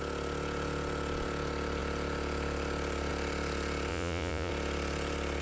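Small 4-horsepower Chinese outboard motor running at a steady speed, pushing the canoe under load. The owner finds it bogging down and sputtering under load and thinks the carburettor may need adjusting.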